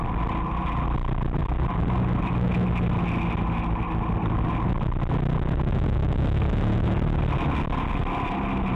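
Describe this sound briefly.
Vehicle engine running loud and continuous, its pitch rising and falling as it is driven through a series of bends, heard through a camera microphone.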